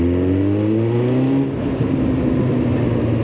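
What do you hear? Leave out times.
Kawasaki ZX9R's inline-four engine through an aftermarket Akrapovič exhaust, accelerating with a rising note.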